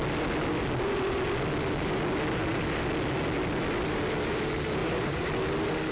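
SYMA quadcopter's small electric motors and propellers whining steadily, loud and close as picked up by the drone's own onboard camera, with the pitch wavering slightly.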